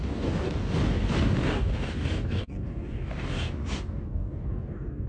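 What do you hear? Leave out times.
Wind buffeting the microphone.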